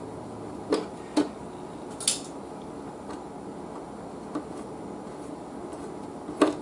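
A handful of small clicks and taps from things being handled on a workbench, one sharper than the rest about two and a half seconds in, over a steady low background noise.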